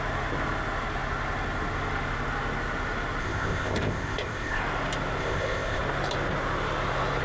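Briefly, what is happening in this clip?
Sharp clicks and clacks of a metal dockside shore-power box and a shore-power plug being handled.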